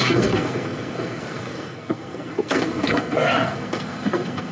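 Plastic cabinet of a portable washing machine scraping and knocking against the boat's cabinetry as it is wedged into a tight space: a scrape at the start, then a sharp knock and a few smaller clicks.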